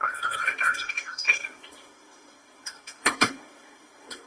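Hydraulic oil from a dismantled shock absorber dripping and trickling into the shock's metal tube clamped in a vise, for about the first two seconds. A few light clicks and a knock follow a little after three seconds in.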